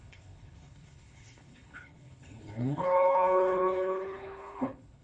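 A cow moos once, about two and a half seconds in: one long, loud call that rises at the start, holds a steady pitch, and breaks off sharply about two seconds later.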